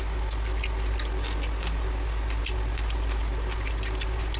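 Fingers mixing rice on a stainless steel plate, giving irregular light ticks and clicks, two to four a second, over a steady low hum.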